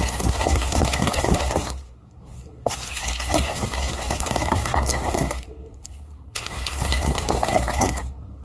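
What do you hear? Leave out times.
Pestle grinding and rubbing a wet paste of dry fruits, saffron and rose petals in a mortar.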